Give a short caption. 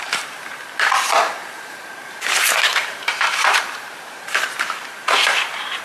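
Plastic food tubs and foil pouches being handled and set into clear acrylic storage trays.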